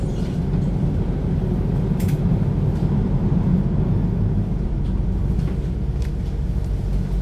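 Hess BGT-N2C (Swisstrolley 3) articulated trolleybus running on its auxiliary diesel engine, a steady low rumble with a few faint clicks and rattles, as on a stretch without overhead wires.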